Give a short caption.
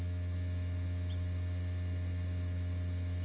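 Steady electrical hum of a running egg incubator, low and unchanging.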